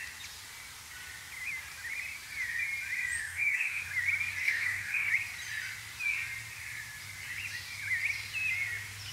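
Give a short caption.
Birds chirping continuously, a busy overlapping twitter.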